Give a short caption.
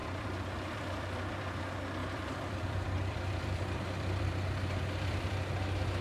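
Kubota PRO588 combine harvester running steadily as it cuts rice, its engine hum growing louder as it approaches.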